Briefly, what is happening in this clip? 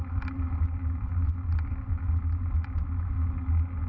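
Wind rumbling on an action camera's microphone while a mountain bike rolls along, with a steady hum from its tyres on asphalt.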